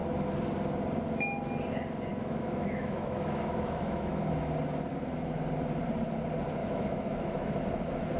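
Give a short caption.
Cabin of a Nova Bus LFSA articulated city bus running: a steady engine and drivetrain drone with humming tones throughout.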